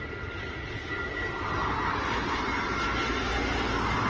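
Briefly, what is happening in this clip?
Passenger airliner's engines passing close.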